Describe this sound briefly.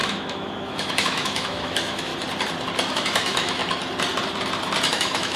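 Wire whisk beating rapidly against a glass bowl, whisking a crème fraîche and tarragon dressing, with fast, even clattering strokes.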